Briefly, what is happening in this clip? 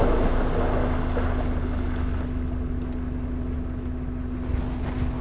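Vehicle engine idling with a steady low hum.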